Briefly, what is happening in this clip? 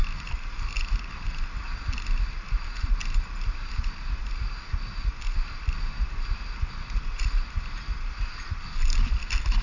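Brompton folding bicycle being ridden: a steady rumble of wind on the microphone over tyre and road noise, with a few sharp clicks and rattles.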